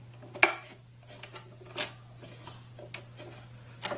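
Hard plastic clicks from a cricket keeper as its lid is set on and handled: one sharp click about half a second in, a softer one around two seconds, and a few faint taps near the end.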